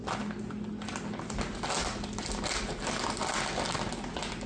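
Plastic pepperoni package crinkling and crackling irregularly for a few seconds as hands pull slices out of it.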